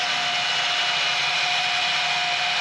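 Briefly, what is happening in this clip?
Handheld electric diamond core drill boring through brick: a steady motor whine with a dense grinding hiss, holding an even pitch and level.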